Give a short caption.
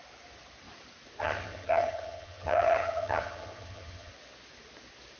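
Animal barking calls coming in short clusters of two or three with quiet gaps between.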